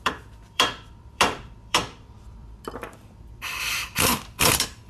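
Four sharp, ringing hammer blows on steel front-suspension parts, about half a second apart, followed near the end by several short bursts of an impact wrench running in suspension bolts.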